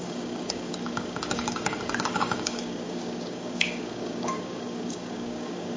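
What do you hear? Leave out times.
A thin stirrer stirring eggnog and rum in a stemmed glass.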